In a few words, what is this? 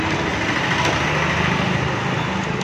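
road traffic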